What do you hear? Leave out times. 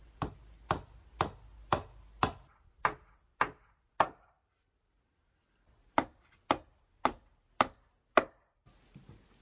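Hammer blows on wooden boards.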